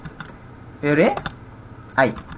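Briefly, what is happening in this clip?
Computer keyboard typing.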